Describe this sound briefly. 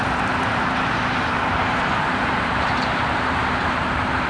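Diesel engine of a crawler crane running steadily as the crane travels on its tracks, with an even drone and no impacts.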